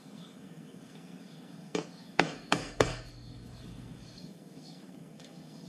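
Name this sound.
hammer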